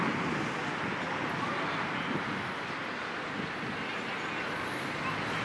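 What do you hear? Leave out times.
Outdoor city ambience.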